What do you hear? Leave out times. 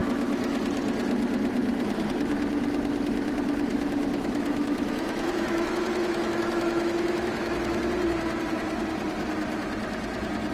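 FUWEI BC1503C three-head cap embroidery machine running: its needles stitch in a fast, steady chatter over a motor hum that steps in pitch now and then.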